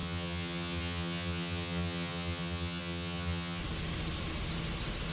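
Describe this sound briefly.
Helicopter in flight: a steady, loud drone of engine and rotor, with a faint high whine above it.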